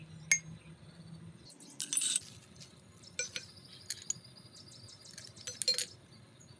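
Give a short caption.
Scattered clinks and knocks of metal and plastic bicycle parts being handled and put down on a stone tile floor.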